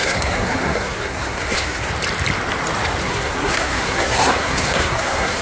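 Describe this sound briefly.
Steady rushing noise of wind and water, with a few brief sharp sounds.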